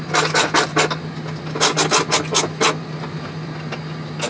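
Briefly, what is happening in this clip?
Handling of stiff insulated copper wire and a hand tool at electrical panel terminals.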